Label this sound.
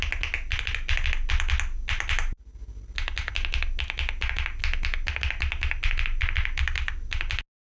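mechanical keyboard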